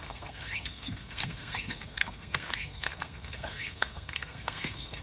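Cat licking food from a shallow tray: faint, wet licking sounds repeating one or two times a second.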